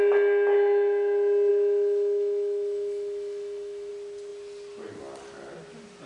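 A small hanging gong struck several times in quick succession, then left to ring. Its one low tone, with higher overtones, fades slowly over about four seconds. A rustle of movement starts near the end.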